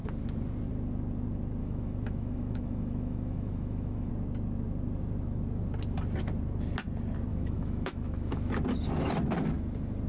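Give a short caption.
Scania R410's diesel straight-six idling steadily, heard from inside the cab, with a few clusters of clicks and knocks from cab storage compartments and the fridge being opened, pressed and shut.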